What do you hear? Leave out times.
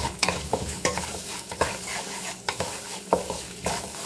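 Chopped onion and garlic sizzling in vegetable oil in a nonstick pan, with a wooden spatula stirring and scraping across the pan bottom.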